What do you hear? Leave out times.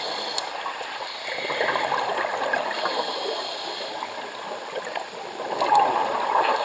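Scuba diver breathing through a regulator underwater.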